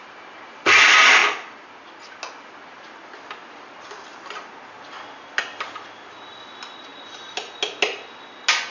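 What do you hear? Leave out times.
A steel spoon scraping and tapping in a stainless-steel mixer-grinder jar gives scattered light clicks.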